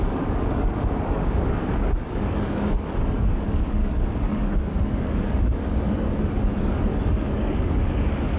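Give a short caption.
Jet engines of a Boeing 777-300ER (GE90s) running on the runway: a loud, steady rumble with a low hum that starts and stops abruptly.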